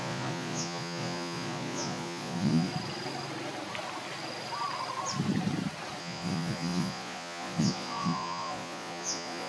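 Outdoor natural ambience: a steady high insect trill broken by short gaps, brief high chirps, and a warbling call repeated three times. A low hum fades out about three and a half seconds in. From about two and a half seconds in there is low, irregular murmuring like distant voices, and a sharp click comes near the end.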